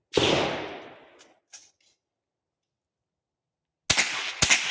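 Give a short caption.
Gunshots fired outdoors.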